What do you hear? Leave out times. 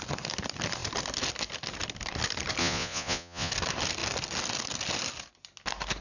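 Brown paper takeaway bag rustling and crinkling, with cardboard food boxes and a juice carton handled and set down on a foil-covered tabletop: many sharp taps and clicks between spells of rustling.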